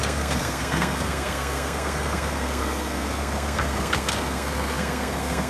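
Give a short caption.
Caterpillar crawler excavator's diesel engine running steadily as it digs, a deep continuous hum, with a few sharp knocks in between.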